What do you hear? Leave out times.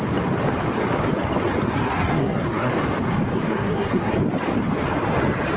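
Steady wind noise on the microphone of a moving motorcycle, with the bike's engine and road noise underneath.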